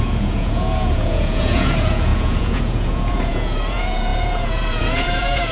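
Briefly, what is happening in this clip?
Blade Nano QX micro quadcopter's small brushed motors whining.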